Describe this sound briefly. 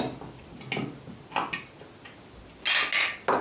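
Metal lid of a glass canning jar being worked open with a hand-held metal opener.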